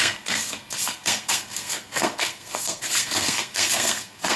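A deck of I Ching del amor oracle cards being shuffled by hand: a run of about a dozen quick papery swishes, the first the loudest.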